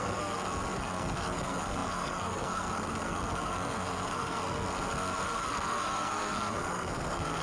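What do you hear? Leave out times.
Motorcycle engine heard from on the moving bike, loud and close, with wind rush over the microphone.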